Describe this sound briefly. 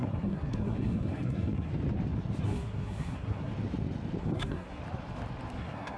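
Chairlift ride.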